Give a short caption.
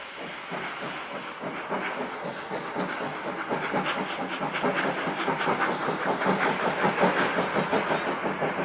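A historic train rolling past, its wheels clicking rhythmically over the rail joints and growing louder as it approaches.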